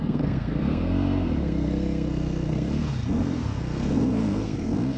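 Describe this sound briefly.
Dirt bike engine running hard under the rider, its pitch rising and falling over and over as the throttle is worked.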